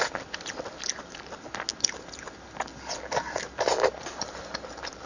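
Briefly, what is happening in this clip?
Close-miked eating sounds.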